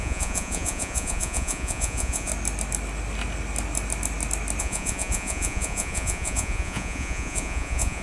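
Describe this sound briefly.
Computer mouse clicking in irregular runs of quick clicks, each click placing a point on an outline being traced in an image editor, over a steady electrical hum and a faint high whine.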